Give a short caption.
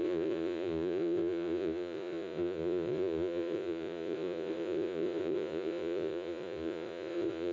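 Car engine drone and road noise inside the cabin at highway speed, steady throughout with a slight slow drift in pitch.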